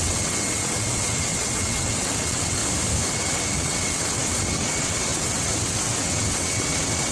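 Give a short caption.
Jet engine of a jet-powered Kenworth drag truck running loud and steady: a dense rushing noise with a thin high whine on top.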